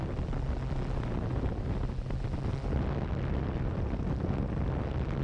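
A camera drone's rotors humming steadily under heavy wind buffeting on the microphone.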